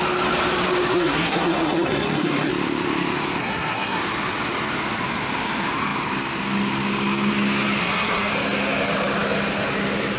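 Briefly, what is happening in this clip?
A large diesel coach idling while stopped at the roadside, with cars and motorcycles driving past.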